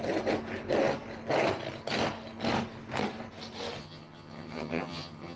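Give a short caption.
Knife sawing through the crust of a freshly baked loaf of white bread.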